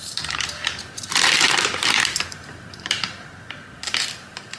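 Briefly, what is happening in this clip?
Plastic packaging crinkling and rustling as parts are pulled out of clear plastic bags and bubble wrap by hand.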